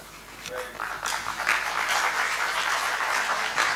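Audience applauding, building up about a second in and then holding steady.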